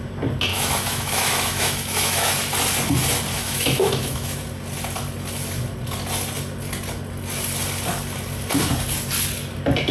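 Rustling and crinkling of the inner wrapping around a stack of Kalita Wave 185 paper filters as it is cut open and handled, with a few sharp knocks, the loudest about eight and a half seconds in.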